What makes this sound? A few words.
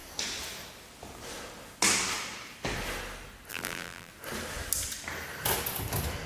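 footsteps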